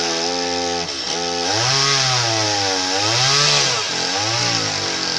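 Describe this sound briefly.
Two-stroke chainsaw cutting into a palm trunk.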